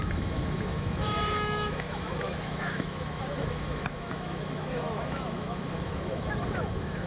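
Basketball scoreboard buzzer sounding two short blasts about a second apart as the game clock reaches zero, signalling that time has run out. Voices murmur underneath.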